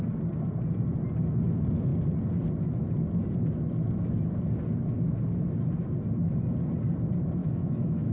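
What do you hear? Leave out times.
Steady low rumble of a car driving at an even pace: road and wind noise with no breaks or changes.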